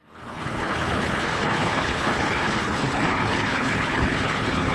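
Ultralight aircraft's piston engine and propeller running steadily, heard from inside the cockpit. It fades in at the start and holds a steady drone, whose pitch dips slightly about halfway through.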